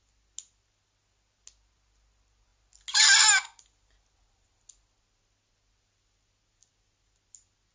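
A few faint mouth clicks from a woman, and one short, loud, high-pitched mouth sound about two and a half seconds in.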